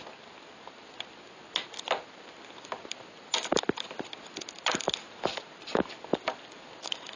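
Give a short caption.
Fingers working at the hard clear plastic case of an iPod nano box: scattered sharp plastic clicks and creaks.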